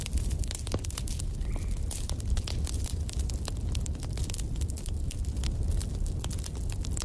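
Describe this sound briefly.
Wood fire in a fireplace crackling: frequent small, irregular pops and snaps over a low, steady rumble of the flames.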